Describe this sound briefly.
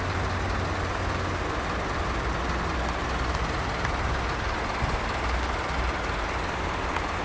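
Steady road-traffic noise: cars and trucks running and passing on a busy road, with a low engine rumble underneath.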